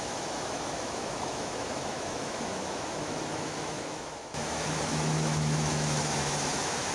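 A steady rushing outdoor noise, with an abrupt shift about four and a half seconds in and a faint low hum in the latter part.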